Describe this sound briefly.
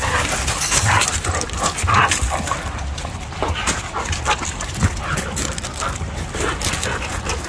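Two dogs play-wrestling on gravel and flagstones.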